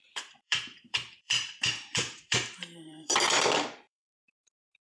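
About seven sharp taps, roughly three a second, as a metal-tipped tool is struck into a whole coconut to open it, followed about three seconds in by a louder, longer noisy burst.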